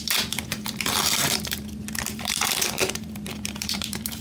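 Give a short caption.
Foil wrapper of a Magic: The Gathering collector booster pack being crinkled and torn open by hand, in several separate bursts of crackling.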